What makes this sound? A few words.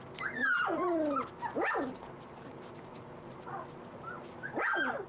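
puppy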